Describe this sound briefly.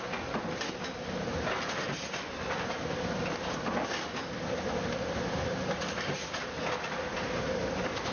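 Forging presses and dies working red-hot steel into barn cleaner chain links: a steady machine hum with repeated metal clanks and impacts at uneven intervals.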